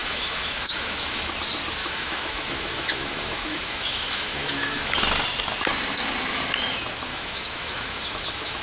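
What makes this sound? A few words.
bird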